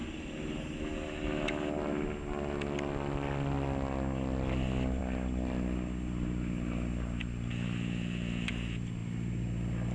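Single-engine propeller aerobatic plane flying a display overhead, its engine and propeller droning loudly; the pitch slides down a few seconds in, then holds steady.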